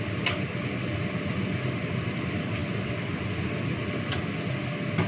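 Tempe frying in oil in a pan on a gas stove, a steady sizzle, with three light clicks of a utensil against the pan, the sharpest near the end.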